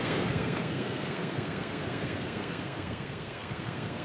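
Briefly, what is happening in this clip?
Ocean waves and wind.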